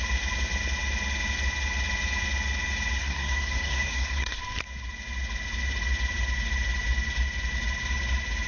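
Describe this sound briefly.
Helicopter heard from inside the cabin in flight: a heavy, steady rotor and turbine drone with a steady high whine.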